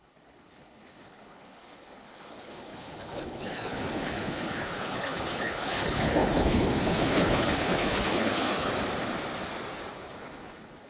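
Ocean surf: a wash of waves that swells up to a peak a little past the middle and fades away to nothing at the end, with a few faint high chirps in the first half.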